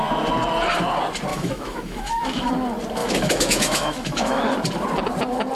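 Several hens calling and clucking over one another, with a run of sharp clicks in the middle.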